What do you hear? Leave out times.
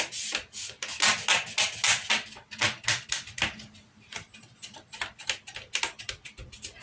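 Irregular runs of short, sharp clicks and taps as fingers press wooden model-bridge parts down, seating their tabs into the slots beneath, in clusters with quieter gaps between.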